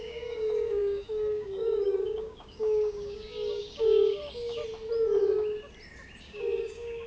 CHKO Dunajské luhy - Bombina bombina
Enchanting calls of Bombina bombina at dusk. Thanks to Námer family and Andrej Chudý.
Recorded with Sony PCM-D100